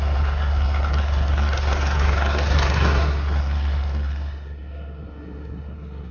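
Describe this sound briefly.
Farm tractor engine running steadily close by while it sets a round hay bale into a ring feeder, a loud low hum.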